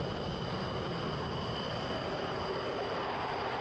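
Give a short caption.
F-22 Raptor jet fighter engine noise: a continuous loud jet rush with faint steady high whine tones.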